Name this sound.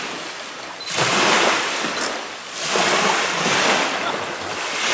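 waves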